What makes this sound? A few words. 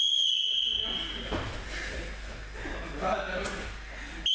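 signal tone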